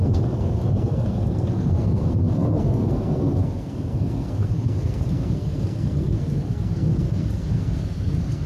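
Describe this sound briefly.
Thunder rumbling over steady rain.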